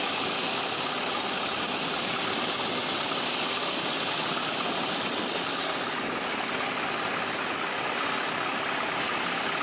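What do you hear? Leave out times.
Old engines running steadily, with a crowd's voices in the background.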